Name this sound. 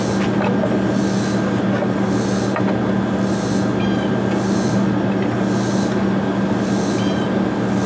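hand tools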